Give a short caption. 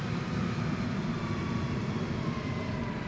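Diesel engine of farm machinery running steadily.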